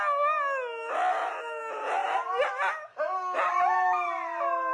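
Huskies howling together, long wavering notes that slide up and down in pitch with more than one voice at once, pausing briefly about three seconds in.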